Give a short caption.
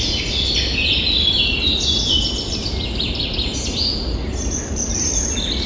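Many birds chirping and singing together, a dense run of short high calls that never stops, over a faint low steady rumble.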